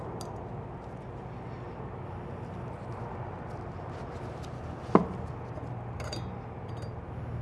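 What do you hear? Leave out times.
Parts of a disassembled aircraft oil filter being handled by hand.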